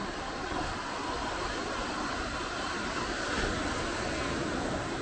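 Northern elephant seal bulls giving low threat calls as two bulls rear up against each other in a dominance face-off, over steady surf and wind noise.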